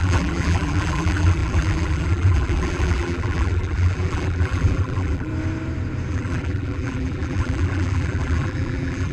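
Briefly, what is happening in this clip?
Motorcycle engines running on the road with wind rushing over the microphone.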